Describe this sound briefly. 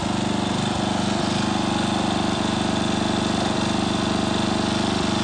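1989 Dynamark 11/36 lawn tractor's 11 hp engine running steadily.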